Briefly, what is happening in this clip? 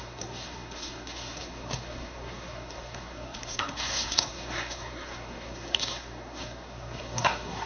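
A Bernese mountain dog puppy scrambling on a slate tile floor around a lemon half: scattered clicks and scuffs of its claws on the tile, with bursts of light metallic jingling.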